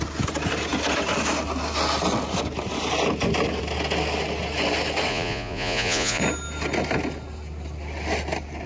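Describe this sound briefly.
Plastic snow sled sliding down a snowy slope: a continuous scraping hiss with knocks and rattles over bumps.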